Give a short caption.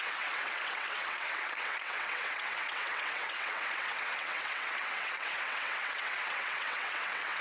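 Audience applauding steadily and at length, a dense, even clapping that does not let up.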